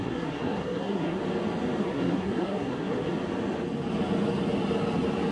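A steady machine hum, like a fan running, with an even low drone that does not change.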